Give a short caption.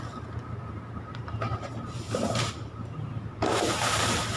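Handling of a cardboard box with a few light clicks and knocks.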